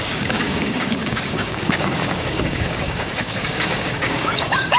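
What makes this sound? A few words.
puppy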